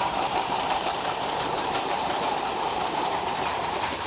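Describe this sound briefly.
Steam train running.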